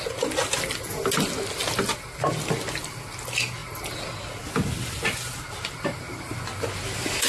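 Metal spoon stirring thick mutton curry in a stainless steel pressure cooker: soft squelching of the masala-coated meat with scattered scrapes and clicks of the spoon against the pot, the sharpest click near the end.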